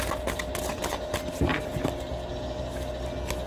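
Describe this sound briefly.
Tarot cards being handled and shuffled on a table: scattered light taps and flicks.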